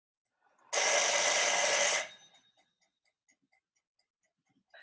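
A person blowing a strong breath of air straight at the microphone for about a second and a half, then a shorter, softer breath near the end. Faint, even ticking, like a clock, sounds in between.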